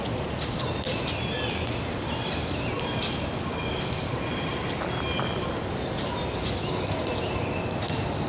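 Songbirds chirping in short repeated notes over a steady background hiss, with a few sharp pops from a burning wood campfire.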